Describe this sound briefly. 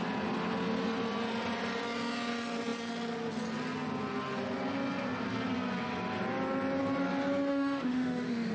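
Several four-cylinder Super 4 dirt-track race cars running at racing speed. Their overlapping engine notes rise and fall as the cars accelerate down the straights and lift off into the turns, with cars sweeping past now and then.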